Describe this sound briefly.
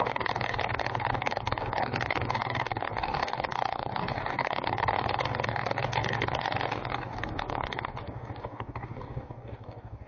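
ATV engine running while riding.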